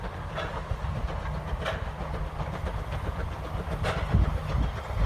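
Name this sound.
steam train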